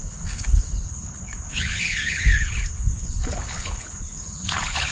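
Kayak and fishing-tackle handling noise as a smallmouth bass is hooked and played from a kayak on calm water: low knocks and rumble, a brief hissy rush of noise about two seconds in, over a steady high insect buzz.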